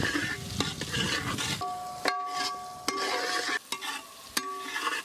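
Chopped vegetables sizzling in oil in a large metal pan while a metal spatula stirs and scrapes across the pan's bottom. The sizzle drops about one and a half seconds in, leaving separate scrapes of the spatula and a faint steady ringing tone.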